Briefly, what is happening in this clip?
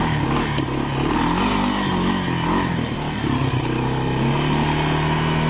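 Honda FourTrax ATV engine running steadily as the quad is ridden along a trail.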